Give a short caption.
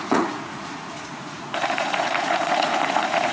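Sweet potato slices simmering in syrup in a small saucepan.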